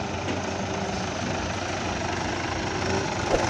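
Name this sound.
diesel engine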